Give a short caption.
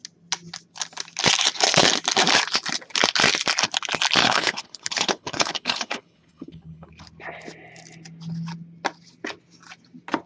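Foil trading-card pack being torn open and crinkled.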